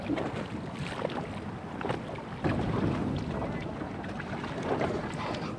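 Wind buffeting the microphone over choppy sea, with water slapping against a small inflatable boat and scattered knocks and rustles of snorkelling gear being handled. The wind rumble grows louder about two and a half seconds in.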